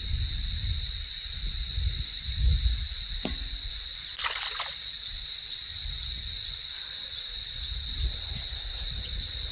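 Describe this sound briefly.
Steady high-pitched chorus of insects, with repeated bursts of low rumble and a few sharp clicks.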